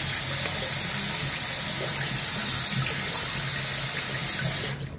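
Water running steadily from a bathroom tap into a sink during a face rinse after a shave; the tap is shut off suddenly about four and a half seconds in.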